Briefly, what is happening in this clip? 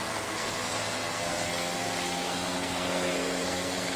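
An engine running steadily under a loud, even rushing noise.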